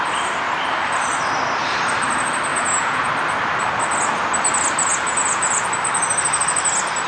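Small birds singing in rapid series of high, thin, descending chirps, getting busier from about two and a half seconds in, over a steady rural outdoor hiss.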